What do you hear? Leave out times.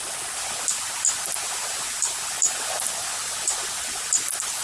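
Computer mouse clicking: about twenty short, sharp clicks, single or in quick pairs at irregular intervals, over near silence, as chess pieces are picked up and dropped in a fast online game.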